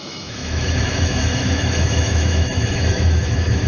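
Jet engine of a Lockheed U-2 running steadily: a low rumble with a thin high whine on top, building over the first second.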